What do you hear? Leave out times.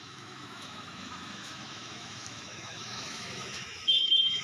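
Street ambience of traffic and passers-by, with a short, high-pitched vehicle horn beep.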